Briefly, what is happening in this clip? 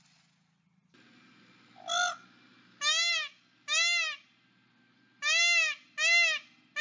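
Indian peafowl peacock giving the call known as the "purring trumpet": seven loud trumpeting calls, each rising and falling in pitch.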